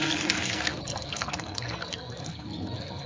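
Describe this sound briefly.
Fisher & Paykel Pride top-loading washing machine agitating a load, water sloshing in the drum in a steady back-and-forth rhythm.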